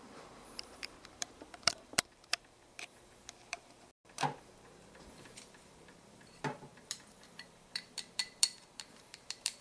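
Light clicks and taps from a small glass sake cup being handled, in irregular clusters, with two duller knocks in the middle and a few clicks with a short high ring near the end.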